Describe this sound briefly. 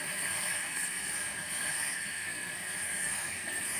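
Sawmill band saw running and cutting timber.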